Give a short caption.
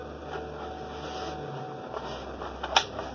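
Light handling noises of a foam RC airplane fuselage being turned in the hands.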